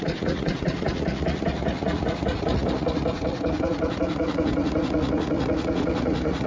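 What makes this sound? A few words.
hot bulb engine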